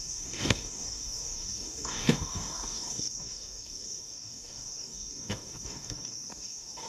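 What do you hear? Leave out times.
Steady, high-pitched chorus of insects such as crickets.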